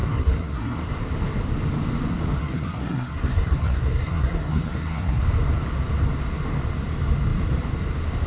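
JR Joban Line electric commuter train running at speed, heard from inside the passenger car: a steady low rumble of wheels on the rails with an even hiss above it.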